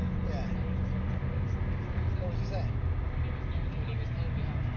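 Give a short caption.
BMW 530d's straight-six turbodiesel engine pulling hard, heard from inside the cabin over road and tyre noise; the engine note rises and falls repeatedly with throttle and gear changes.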